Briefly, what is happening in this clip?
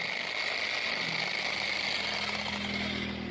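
Jackhammer with a chisel bit hammering into hard, rocky ground, running continuously.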